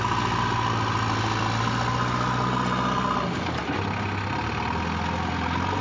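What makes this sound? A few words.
backhoe loader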